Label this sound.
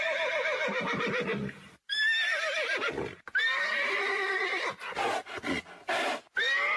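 horse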